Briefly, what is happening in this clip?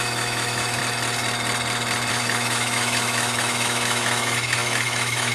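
Worn attic exhaust fan electric motor running on the bench with no fan blade fitted. It makes a strong steady hum with a harsh noise over it that doesn't sound very good.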